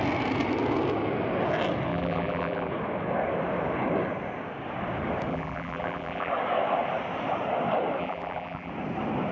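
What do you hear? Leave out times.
Two military jets flying past overhead.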